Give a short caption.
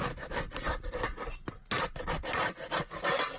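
Rapid, continuous scraping and rubbing against a dish, with light clatter.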